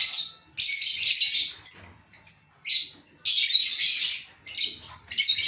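A flock of lovebirds in a colony aviary chattering and screeching in harsh, high-pitched bursts, with a short lull about two seconds in.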